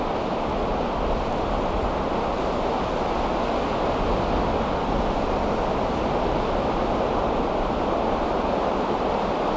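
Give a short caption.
Pacific surf washing steadily onto a beach in a strong wind, with wind buffeting the microphone in a low rumble.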